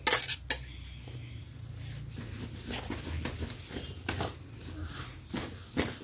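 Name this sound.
spoon and bowl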